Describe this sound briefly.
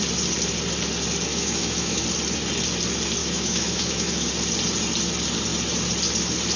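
Catfish fillet searing in oil in a cast-iron skillet: a steady sizzle with an occasional small pop.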